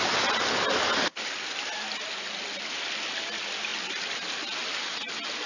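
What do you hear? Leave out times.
Shallow, rocky river rushing steadily over stones.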